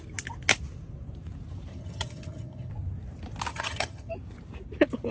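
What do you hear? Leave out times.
An alligator biting down on a smartphone in its jaws: a few sharp cracks and crunches.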